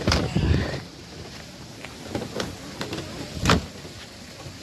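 Footsteps thumping down a flight of stairs at an uneven pace, with a cluster of steps just after the start and the heaviest footfall a little before the four-second mark.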